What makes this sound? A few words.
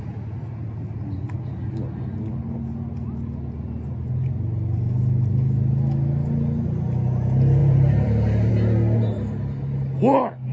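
car engine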